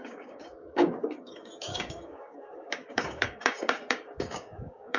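Small hammer tapping metal parts on a motorcycle engine's clutch assembly: one loud knock about a second in, metal clinking around two seconds, then a run of about eight quick, sharp taps.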